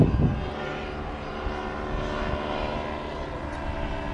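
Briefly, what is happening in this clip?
Quicksilver MX ultralight's engine and propeller droning in flight overhead, the pitch sliding up and down as it manoeuvres and passes. Several brief low thumps break in.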